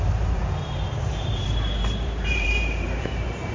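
A stainless steel squeeze cage being worked by hand: metal sliding on metal gives a thin high squeal about one and a half seconds in, then a second, lower squeal from about halfway on, over a steady low rumble.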